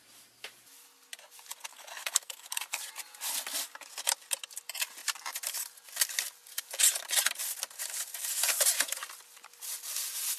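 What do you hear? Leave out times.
Canon Pixma TS3420 printer being unpacked and handled: irregular rustling of packaging with scattered clicks and knocks.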